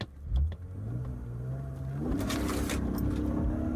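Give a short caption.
BMW 328is's 2.8-litre straight-six revving up and accelerating hard from a standstill for a launch at about 4,000 rpm, heard from inside the cabin.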